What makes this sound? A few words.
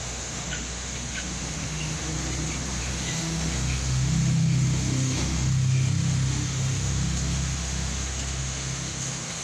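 chicken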